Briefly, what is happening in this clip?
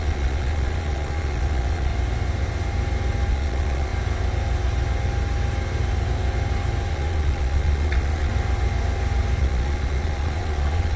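Freight train's diesel locomotives running, a steady low rumble with a steady hum over it and a few faint clicks.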